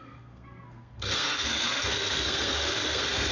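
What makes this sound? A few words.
blender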